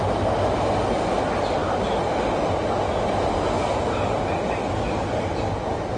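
CTA Blue Line subway train running past the platform inside an underground station, a steady rumble and rattle of wheels on rail that eases slightly toward the end.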